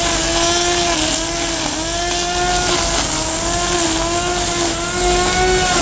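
Corded electric string trimmer running steadily while cutting grass, its motor pitch dipping briefly every second or two as the line bites into the grass.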